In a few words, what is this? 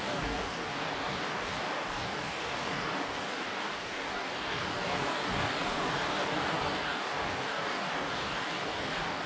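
lake waves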